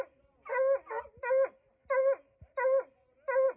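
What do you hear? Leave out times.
A deer-hunting hound shut in a truck's metal dog box barking over and over.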